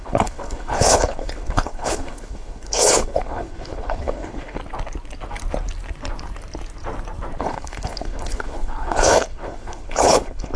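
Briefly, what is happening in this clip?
Close-miked mukbang eating sounds: chewing and biting into spicy Korean fire noodles and glazed grilled eel, with short, louder mouth sounds at intervals.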